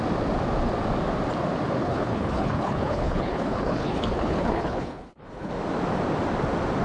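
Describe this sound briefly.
Steady rush of river water flowing over rocks.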